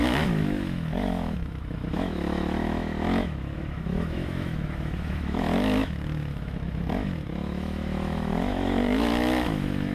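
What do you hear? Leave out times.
Honda CRF250R dirt bike's single-cylinder four-stroke engine revving up and down again and again as it is ridden hard along a rough trail.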